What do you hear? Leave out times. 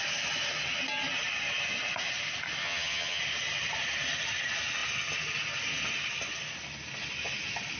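China puti fish sizzling as they fry in hot oil in a wok, with a few sharp clinks of a metal spatula against the pan.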